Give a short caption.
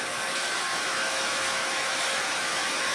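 Fiber cement board edging machine running, its motor-driven cutting heads grinding the board edges in a steady, loud grinding noise, with a faint steady whine through most of it.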